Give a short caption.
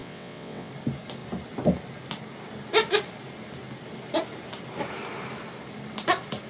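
Sparse, sharp taps at irregular intervals.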